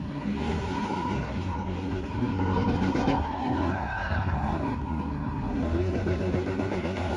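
Pickup truck doing a burnout: the engine revs high, climbing and holding several times, over a continuous tire squeal.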